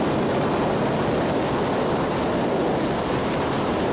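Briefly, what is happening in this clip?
Helicopter rotor and engine noise heard from aboard: a loud, steady drone with a fast pulsing beat.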